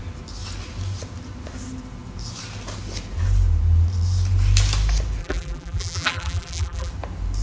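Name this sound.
book pages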